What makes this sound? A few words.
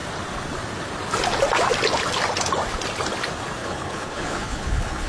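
water splash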